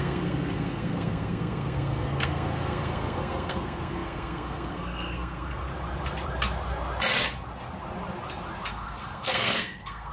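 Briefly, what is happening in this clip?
Pneumatic impact wrench running nuts onto a wheel spacer on a pickup's hub.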